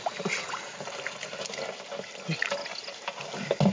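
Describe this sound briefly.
Small splashes and squelches of hands and fish moving in shallow muddy water.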